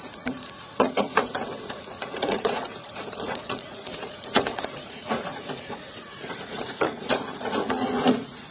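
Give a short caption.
Metal kebab skewers clicking and rattling against each other and the grill as they are handled and gathered up, over the crackle of meat sizzling on hot charcoal.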